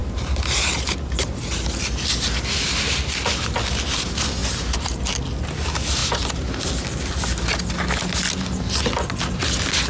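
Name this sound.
paper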